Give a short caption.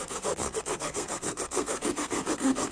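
Silky Pocketboy 130 folding saw cutting through a thin branch with rapid, even back-and-forth strokes.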